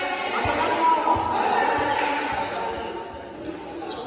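A volleyball bouncing several times on a hard indoor court floor, with voices of players calling out over it.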